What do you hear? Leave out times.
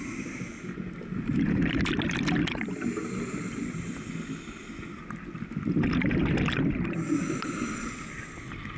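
Scuba diver's breathing through a regulator underwater.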